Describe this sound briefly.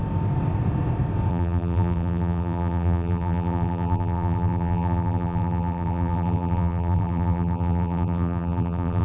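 Rolls-Royce Trent XWB-97 engines of an Airbus A350-1000, heard from inside the cabin as the aircraft rolls along the ground: a steady low rumble with a constant high fan whine that holds its pitch.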